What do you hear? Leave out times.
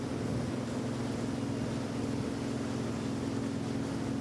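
Motorboat engine running steadily, with water noise around the hull.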